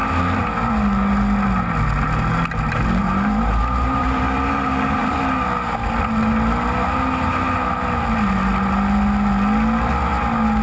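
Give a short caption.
Polaris RZR XP 900 side-by-side's twin-cylinder engine working hard in sand.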